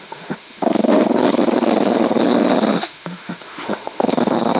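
Chihuahua growling: one long growl of about two seconds starting about a second in, then a second growl starting near the end.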